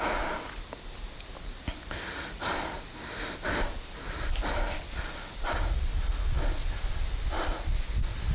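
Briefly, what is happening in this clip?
Footsteps and rustling through dry forest leaf litter over a steady high drone of insects.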